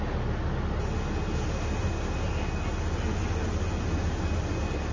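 NefAZ 5299 city bus heard from inside the passenger cabin: a steady low engine rumble with road and cabin noise. About a second in, a steady hiss comes in over it, with a faint high whine.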